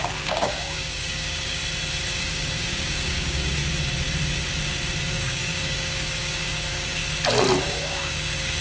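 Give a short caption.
Small 3 V DC motors driving a plastic gear train and a propeller on a 2 mm shaft, running with a steady high-pitched gear whine.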